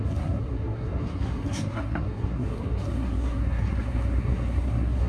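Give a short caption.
Bus engine and road noise heard from inside the cabin while driving: a steady low rumble.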